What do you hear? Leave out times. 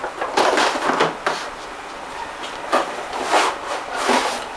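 Packaging being handled, with irregular rustling and scraping and sharp clicks.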